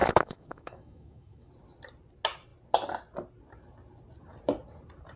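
Irregular metallic clinks and light knocks of small metal parts and hands working at an electric scooter's rear wheel hub.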